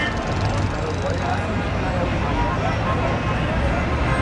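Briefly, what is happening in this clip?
Voices of people talking and shouting over steady city traffic.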